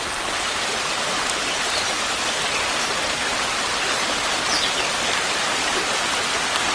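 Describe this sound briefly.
Nature sound of steady rushing water, with a few scattered drips.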